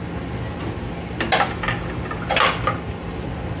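Two short metallic clicks, about a second apart near the middle, from cables and connectors being handled against the sheet-metal chassis of a Dell PowerEdge T310 server, over a steady low hum.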